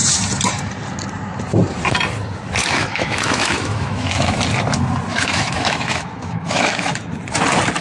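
Plastic bags and paper food wrapping crinkling and rustling in irregular bursts as food is unwrapped, with one sharp click about one and a half seconds in.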